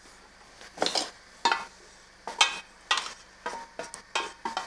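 Stainless steel couscoussier steamer basket knocked against the rim of a glass bowl and scraped with a wooden spoon to empty out steamed vermicelli. It makes about nine sharp metallic clanks at uneven intervals, several with a short ring.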